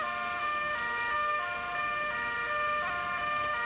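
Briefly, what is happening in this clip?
Two-tone ambulance siren, switching back and forth between two notes.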